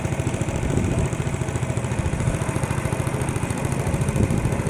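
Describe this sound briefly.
Small motor of a wooden boat running steadily at cruising speed, pushing the boat through floodwater.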